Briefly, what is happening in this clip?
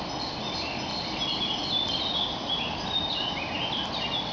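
Insects chirping in an even, repeating rhythm.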